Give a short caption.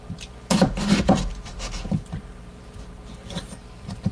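Kitchen knife slicing through a raw potato and knocking on a plastic cutting board, with rubbing and handling sounds of the potato on the board.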